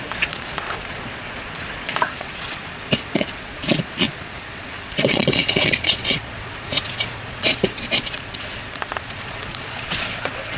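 Wood fire crackling, with scattered sharp pops and snaps. About five and a half seconds in, a metal wok is set down on the metal stand over the fire with a short clatter of knocks.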